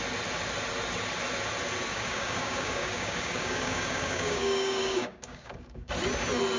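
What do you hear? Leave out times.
Cordless drill boring a 1-inch hole into the wooden edge of a door.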